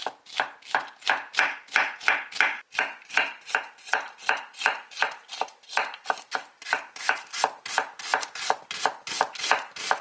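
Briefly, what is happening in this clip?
A chef's knife slicing a Korean zucchini on a wooden cutting board.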